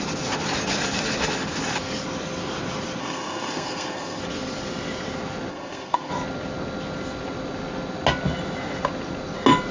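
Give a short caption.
Small plastic sachets of powdered gelatin being torn open and crinkled in the hands.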